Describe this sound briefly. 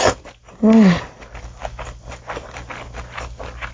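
A person slurping and chewing a long mouthful of pho rice noodles, with many small wet mouth clicks.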